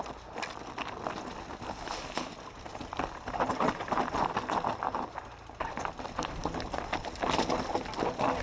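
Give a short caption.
Mountain bike rolling fast down a rocky trail: tyres crunching over loose stones and the bike rattling over the bumps in a continuous crackle of clicks and knocks.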